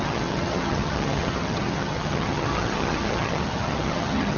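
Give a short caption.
Pork and noodles sizzling on a mookata dome grill pan: a steady, even hiss.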